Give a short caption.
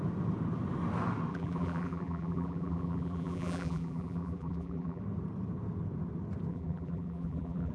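Steady engine and tyre rumble heard from inside a moving car, with a few brief knocks along the way.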